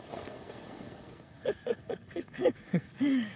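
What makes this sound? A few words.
firecracker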